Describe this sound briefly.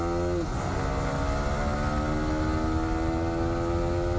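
Yamaha R15 V4's 155 cc single-cylinder engine accelerating hard, its pitch climbing through each gear and dropping sharply at four upshifts. A heavy low wind rumble runs under it.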